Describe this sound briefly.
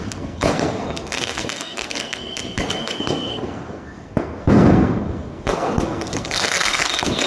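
Diwali firecrackers and aerial fireworks going off, with repeated sharp bangs and bursts of crackling.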